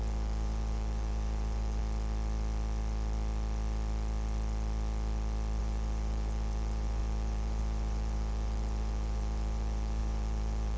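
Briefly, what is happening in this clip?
Steady electrical buzz: a constant hum of several fixed tones that never changes.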